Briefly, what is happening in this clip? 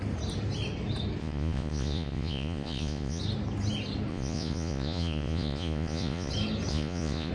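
Many small birds chirping rapidly and continuously, a dense chorus of short high calls, over a steady low hum and outdoor background noise.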